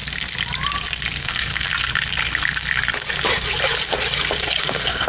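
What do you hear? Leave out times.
An egg frying in hot oil in a metal wok: steady sizzling with many small crackles and pops.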